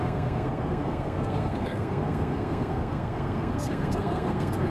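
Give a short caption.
Steady road and engine noise inside a moving car's cabin, with a few faint brief sounds over it.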